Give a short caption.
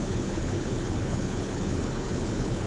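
Steady industrial machinery drone with a low hum, holding level without a break.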